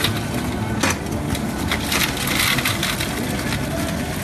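Live crawfish poured from a galvanized washtub into a perforated metal boiling basket: a continuous crackling clatter of shells tumbling against the metal and each other, with one sharp knock about a second in, over a low steady rumble.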